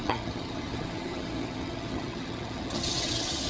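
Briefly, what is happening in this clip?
A few clinks of a utensil against a pan.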